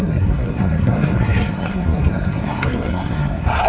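Wind buffeting the microphone over small waves around a kayak, with a faint steady low hum underneath.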